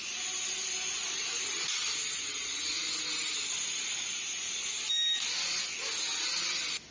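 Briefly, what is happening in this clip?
Small toy quadcopter's four motors and propellers whining steadily in flight, the pitch wavering as it moves about.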